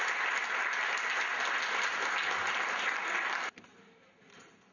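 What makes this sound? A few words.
audience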